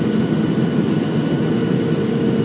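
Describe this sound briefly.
Steady cabin noise of a Boeing 737-700 in flight, heard from a seat over the wing: a dense rush of airflow and the CFM56-7B engines' drone, with a steady hum and fainter higher whines held above it.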